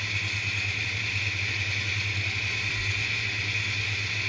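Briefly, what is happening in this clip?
Snowmobile engine and track running steadily while the sled cruises along a packed trail, its note holding even with no big revs or stops.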